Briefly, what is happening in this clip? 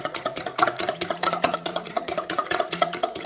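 Fork beating raw eggs in a stainless steel bowl.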